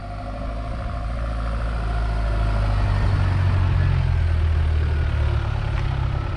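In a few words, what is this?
SUV engine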